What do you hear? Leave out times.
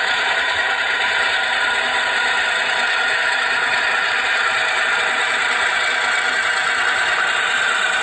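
HO-scale Athearn diesel switcher with an ESU LokSound decoder, playing its diesel engine sound through the model's small speaker as it creeps along the track. The sound is steady and thin, with no deep low end, and carries a mechanical whir and clatter.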